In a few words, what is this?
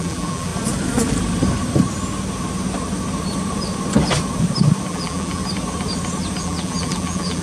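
ambience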